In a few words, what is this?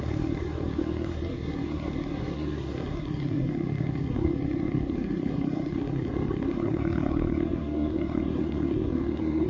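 motorcycle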